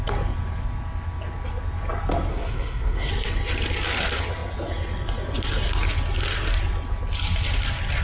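Paper being handled and pages turned: bursts of rustling about three seconds in and again near the end, with a few sharp clicks, over a steady low hum.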